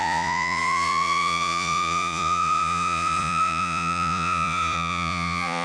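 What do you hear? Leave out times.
Fire engine siren sounding one long wail.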